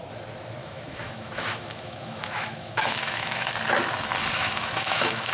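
Potato pancake frying in oil in a nonstick pan, faint at first with a few light scrapes as a spatula is worked under it. About three seconds in the sizzling suddenly turns loud and crackly, as the pancake is turned over with the spatula.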